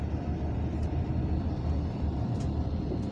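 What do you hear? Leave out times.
Mercedes-Benz O500 RSD coach running, its engine and road noise heard from inside the passenger cabin as a steady low rumble.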